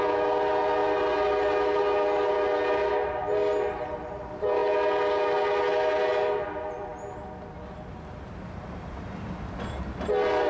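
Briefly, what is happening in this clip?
Norfolk Southern wide-cab diesel freight locomotive sounding its multi-tone air horn in a series of long blasts.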